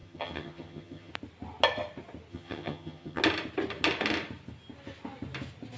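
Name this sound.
spatula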